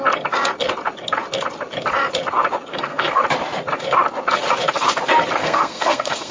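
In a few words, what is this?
cutting machine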